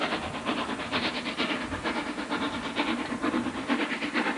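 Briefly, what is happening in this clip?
Steam train running away into the distance, the locomotive's steam and the wheels on the track slowly fading.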